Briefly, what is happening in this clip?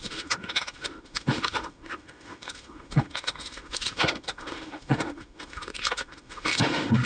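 Tools and small parts clicking and knocking as they are picked up and handled.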